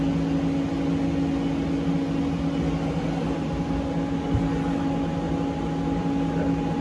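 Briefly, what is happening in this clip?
Mori Seiki ZT 1000Y CNC lathe humming steadily at idle, a low even hum with a couple of held tones and no change in pitch.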